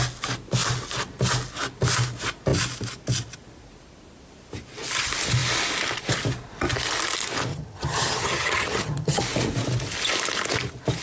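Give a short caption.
Thick slime squeezed and kneaded by hand: a quick, irregular run of sticky clicks and pops.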